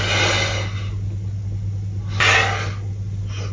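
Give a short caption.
A man breathing hard through poses, a series of forceful breaths.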